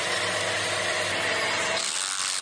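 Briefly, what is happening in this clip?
Metal-on-metal rubbing and scraping as the parts of a hydraulic pump are turned and fitted by hand.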